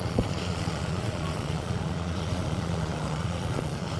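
Concrete mixer's engine running steadily with a low drone, with one short knock about half a second in.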